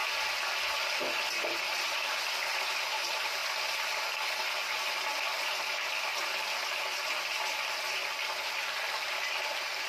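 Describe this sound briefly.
Chicken pieces sizzling steadily in hot oil in a metal kadai as they start to fry lightly, with a few sharp clinks of a metal spatula against the pan as they are stirred.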